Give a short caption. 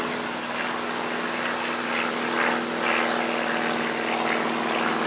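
A steady engine drone of even pitch that swells and eases slightly in loudness.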